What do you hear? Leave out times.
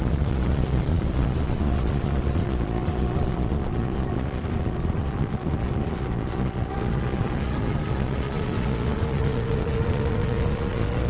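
Formula 2 racing sidecar's 600cc four-cylinder engine at race speed under heavy wind rush, holding a high note that climbs slowly along the straight.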